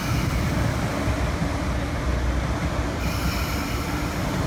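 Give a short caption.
MTR East Rail Line MLR electric multiple-unit train running into the platform and slowing to a stop.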